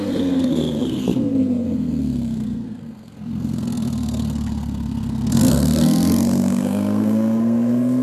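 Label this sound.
car engine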